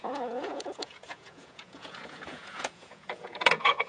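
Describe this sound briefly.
Hens scratching and stepping about in dry leaves and straw: irregular crunching, rustling and ticking.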